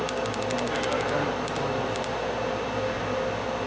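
Pulsed fiber laser welder firing on a copper-alloy part with fine filler wire: a quick run of sharp ticks, about eight a second, then a few scattered single ticks, over a steady machine hum.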